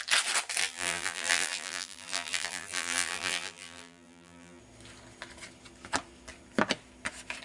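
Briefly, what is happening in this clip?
Foil trading-card pack wrappers being torn open and crinkled in three long bouts, with sharp clicks in between as the cards are handled. A faint steady hum runs underneath.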